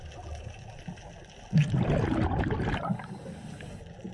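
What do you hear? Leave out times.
Scuba diver breathing through a regulator underwater.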